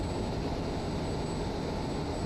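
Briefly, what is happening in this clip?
Steady hum and hiss of lab equipment, with faint high-pitched whines held steady throughout.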